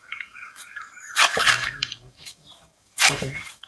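Knife blade forced through the rind and firm flesh of a young green jackfruit, with a few short crunching, tearing bursts as the fruit is split open.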